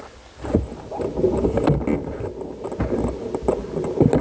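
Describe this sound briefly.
Mountain bike rolling fast down a gravel dirt road.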